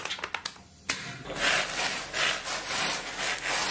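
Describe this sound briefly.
A plastic luosifen packet crinkling as it is torn and squeezed out over a stainless wok.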